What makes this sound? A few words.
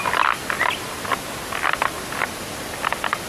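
clicks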